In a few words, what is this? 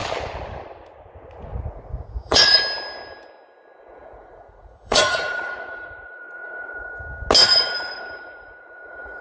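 revolver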